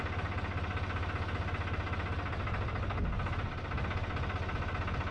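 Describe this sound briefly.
Tractor engine running steadily at an even speed, with a rapid fine pulse.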